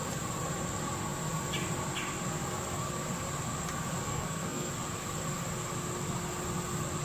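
Steady background hum with a constant high-pitched whine over it, unchanged throughout, and two faint ticks about one and a half seconds in.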